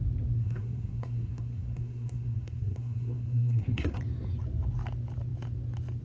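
A child chewing close to the microphone, with small sharp clicks and crackles, over a steady low hum. A brief sound of her voice comes about three and a half seconds in, and near the end the clicks come more often as she handles a pink plastic package.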